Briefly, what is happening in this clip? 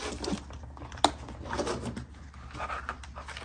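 Hands handling budget binders and leafing through clear plastic zip envelopes: soft rustling and crinkling.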